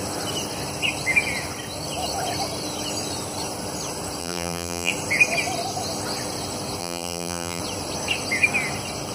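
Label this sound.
bird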